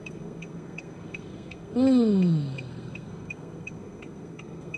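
A woman's voiced sigh: one falling moan about two seconds in, over steady background noise with a faint ticking about three times a second.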